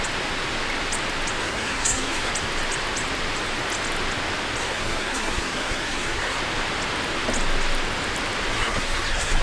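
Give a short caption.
Steady hiss and trickle of water along a paddled canoe's hull, with small drips and ticks.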